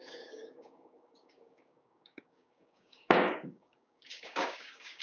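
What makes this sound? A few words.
objects handled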